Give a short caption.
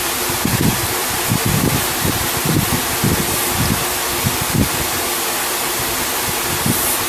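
Soft, irregular rustling and light bumps of hands and yarn handled close to the microphone as a strand of black yarn is wrapped tightly around a braided yarn tie, over a steady faint hiss.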